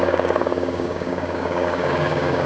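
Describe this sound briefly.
NH90 twin-turbine military helicopter flying past overhead: steady rotor and turbine noise with several humming tones running through it.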